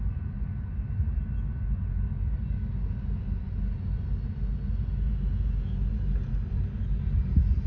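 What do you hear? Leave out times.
Loaded coal train's hopper cars rolling steadily past, a continuous low rumble of steel wheels on rail.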